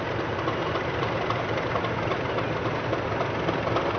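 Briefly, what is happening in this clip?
A Class 37 diesel locomotive passes under power.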